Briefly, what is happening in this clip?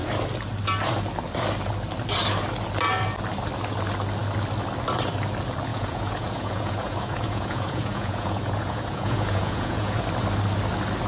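Tiga rasa sauce simmering and bubbling in a metal wok, stirred with a metal spatula and spoon, which clink against the wok a few times.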